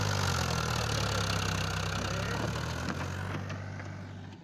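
Powertrac tractor's diesel engine running steadily at low revs, then fading out near the end.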